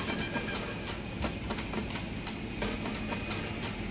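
Steady noise of a jet airliner on the ground, a running roar with a faint high whine over it.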